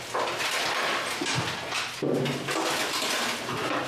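A bare steel car body on wooden rotisserie wings being rolled over on a concrete floor: an irregular series of clunks, scrapes and metallic rattles, with a sharper knock about two seconds in.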